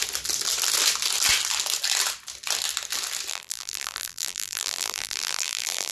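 Foil wrapper of a 2021-22 Upper Deck CHL hockey card pack crinkling as it is handled and opened, with irregular crackles and a sharp tick about one and a half seconds in.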